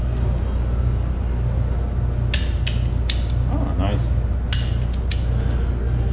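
A hand wire tool works a wire: three sharp clicks about two and a half seconds in and three more about four and a half seconds in, with a short creak between them, over a steady low hum.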